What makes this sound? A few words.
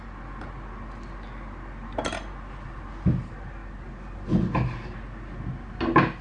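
utensil on bowl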